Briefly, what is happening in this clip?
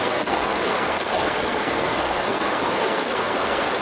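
Steady rain pattering against a window.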